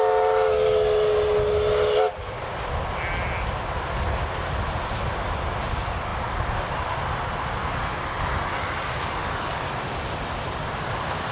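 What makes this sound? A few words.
steam locomotive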